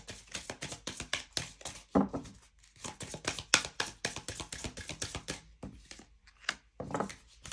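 Oracle cards being handled and laid down on a table: a run of quick clicks and taps with a few louder knocks.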